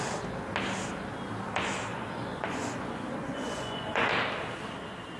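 Chalk tapping and drawing on a chalkboard as straight lines are drawn: sharp taps about once a second, with the last two close together a little before the end.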